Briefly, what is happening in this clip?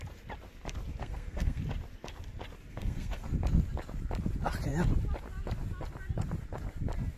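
Quick, regular running footsteps on an asphalt road, with heavy breathing.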